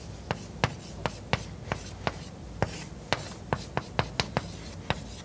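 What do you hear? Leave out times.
Chalk writing on a blackboard: a quick, irregular string of sharp taps and short strokes as a formula is written out.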